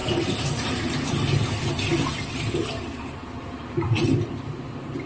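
Hot water poured in a thin stream onto a kitchen sink's steel drain strainer, splashing and running down the drain to flush out loosened dirt. The pour stops about three seconds in, followed by a short louder burst of water sound about a second later.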